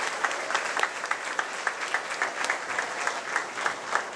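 Audience applauding, with sharp, close claps about three or four a second standing out above the spread of clapping.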